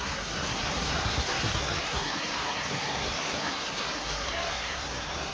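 Wet-season floodwater rushing and churning through a roadside culvert: a steady, loud rush of white water with a deep rumble underneath.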